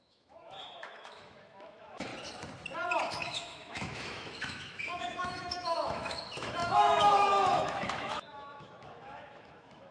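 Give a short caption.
Live game sound of amateur indoor basketball in a sports hall: the ball bouncing and thudding on the court, players' and bench voices calling and shouting, echoing in the hall.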